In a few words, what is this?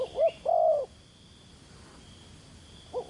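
dove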